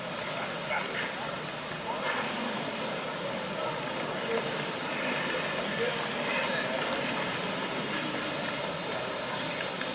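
Indistinct talk and murmur from a group of ice hockey players and staff standing on the ice of a large, echoing rink hall, over a steady background rumble.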